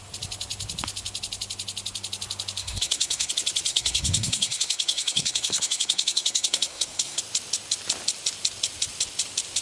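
Field insects chirping in a fast, even pulse, several chirps a second, growing louder about three seconds in. A low steady hum underneath stops at about the same moment.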